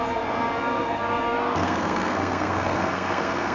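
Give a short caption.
E-bike's electric drive motor whining steadily while assisting on a climb, over rolling and wind noise.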